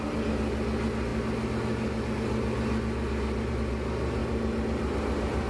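Steady low drone of ship engine-room machinery, a constant hum that stays even throughout.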